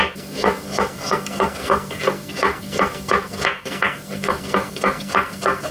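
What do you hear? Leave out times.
Kitchen knife chopping tomato, sausage and carrot on a wooden cutting board.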